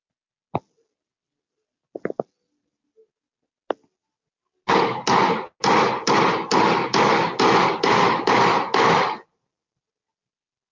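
Hammering on corrugated zinc roofing sheets: a few light taps, then a steady run of about ten hard blows at a little over two a second, each ringing briefly. The sheets are being nailed onto the coop's roof frame.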